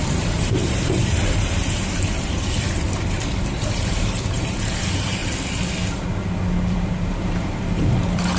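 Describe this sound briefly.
Tap water running into a bowl of strawberries in a stainless steel sink while hands rub them clean, with a few sharp knocks.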